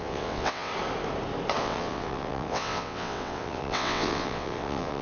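Badminton rackets striking the shuttlecock in a fast rally: five sharp cracks, about one a second, over the steady murmur of a large crowd.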